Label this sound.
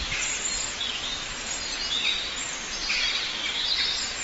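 bird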